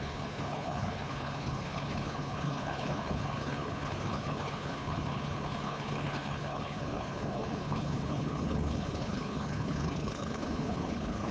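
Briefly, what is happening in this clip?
Rescue helicopter's turbine engines and rotor running steadily at ground idle on the pad, warming up before takeoff.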